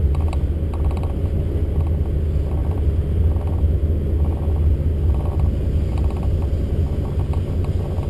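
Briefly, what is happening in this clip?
Motor yacht's engines running slowly, a steady low drone.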